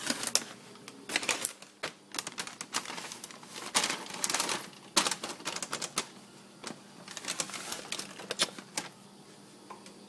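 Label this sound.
plastic bag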